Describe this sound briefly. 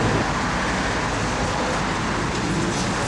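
City tram running along street rails, its wheels and running gear rumbling, with road traffic behind.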